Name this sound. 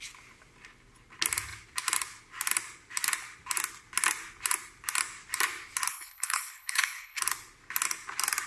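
mechanism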